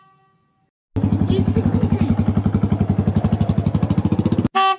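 A short bright chime that rings and fades, then a motorcycle engine running at a steady idle with an even, fast throbbing beat for about three and a half seconds, cut off abruptly, followed by a second ringing chime.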